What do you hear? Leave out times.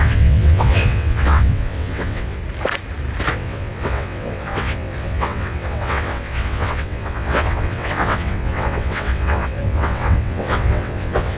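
Footsteps walking uphill on a grassy dirt path, an irregular run of short scuffs and crunches with a low rumble beneath.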